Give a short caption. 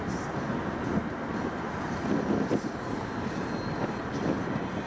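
Steady road and engine rumble heard inside the cabin of a moving car, with tyre and drivetrain noise at cruising speed.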